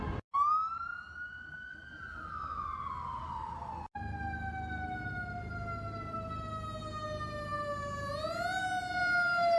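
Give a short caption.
A run of emergency-vehicle sirens, one after another, each a wail sliding slowly up and down in pitch, with abrupt cuts between them. An ambulance siren opens the sequence.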